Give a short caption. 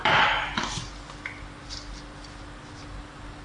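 Small spice jars and a spoon being handled over a cooking pot.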